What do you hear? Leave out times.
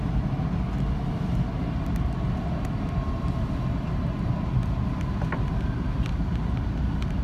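Metro train running steadily on the track, heard from inside at the front: continuous rumble of wheels on rail with a faint whine over it.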